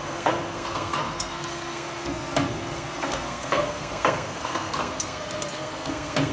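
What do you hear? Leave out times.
Automatic hydraulic cotter pin (R-pin) making machine running, bending steel wire into pins: a steady machine hum under repeated sharp metallic clacks and knocks.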